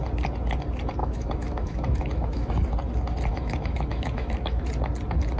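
A cat lapping water from a clear bowl right at the microphone: a fast, irregular run of wet clicks from its tongue, several a second, over a low steady rumble.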